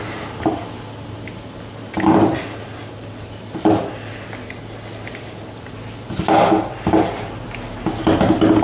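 Stainless steel mixing bowl knocked and scraped by hands lifting flour-coated chicken strips out of seasoned flour: short, irregular clunks with a slight metallic ring, about six of them, several close together near the end.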